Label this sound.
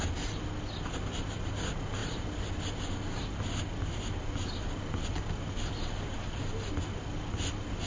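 pencil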